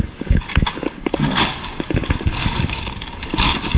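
Rustling and irregular knocks and thumps of bags, clothes and boxes being handled and moved close to the microphone during a search.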